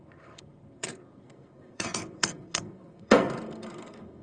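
Sharp metal-on-metal knocks and clanks from steel pieces striking a steel flatbed frame. There are several irregular strikes, the loudest about three seconds in, which rings out briefly.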